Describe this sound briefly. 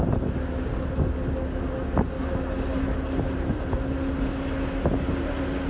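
A motor running steadily with a constant hum and low rumble, with scattered short knocks and clicks over it.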